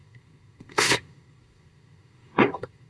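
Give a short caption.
Handling noises from stamping with a clear stamp on an acrylic block onto card stock.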